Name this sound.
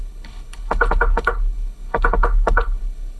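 computer clicks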